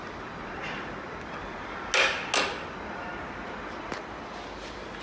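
Two sharp clicks about half a second apart a little over one and a half seconds in, then a couple of faint ticks, from a screwdriver at work tightening the screws of a motorcycle battery's terminals.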